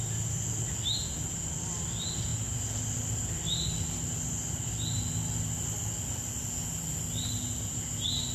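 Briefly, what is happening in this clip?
Summer woodland insect chorus: a steady high-pitched drone of crickets.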